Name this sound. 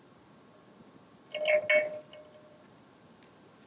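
sugar pouring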